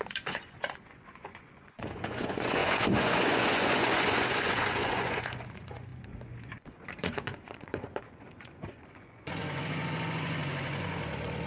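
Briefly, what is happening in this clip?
Car tyre slowly rolling over and crushing objects one after another, with the car's engine idling between crushes.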